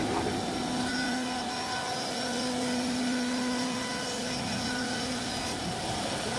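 CNC wood-carving router running steadily while cutting wood: a continuous machine noise with a steady hum in several tones.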